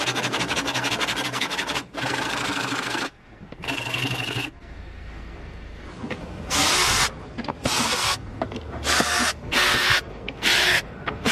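A small wooden part rubbed by hand on a sheet of sandpaper laid flat: fast, scratchy sanding in a few longer runs at first, then separate back-and-forth strokes a little over one a second.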